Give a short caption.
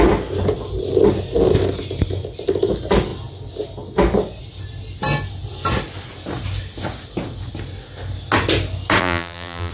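Hand handling and light clicking and scraping of hard plastic as an air intake filter is twisted into the threaded port on an air compressor's plastic pump cover.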